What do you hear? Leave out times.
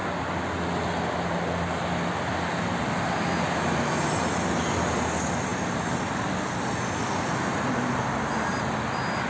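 Steady road traffic noise from a busy multi-lane highway below: the mixed sound of many cars and a bus passing, with a low engine drone underneath.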